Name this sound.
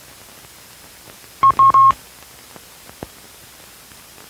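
film soundtrack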